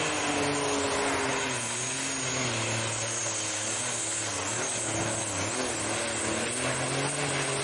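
Four-turbocharger Deutz-Allis pulling tractor engine running flat out under load while dragging the weight sled. Its note wavers up and down as the revs swing, with a steady high whistle over it.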